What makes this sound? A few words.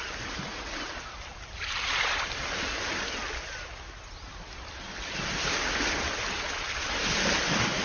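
ocean waves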